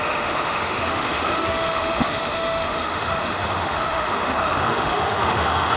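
Electric O gauge model train, a tank locomotive with coaches, running on metal track: a steady running noise of wheels on the rails and the electric motor, growing slightly louder near the end.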